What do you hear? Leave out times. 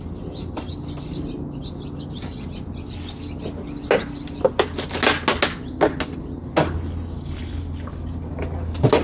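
Scattered sharp knocks and clicks, several in quick clusters, over a steady low hum, with faint bird calls and cooing.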